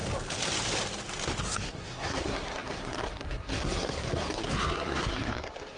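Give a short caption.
Thin plastic trash bag crinkling and rustling as gloved hands pull at it and rummage through it, with scattered sharp knocks of items being moved.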